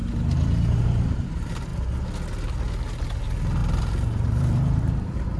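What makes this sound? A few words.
car engine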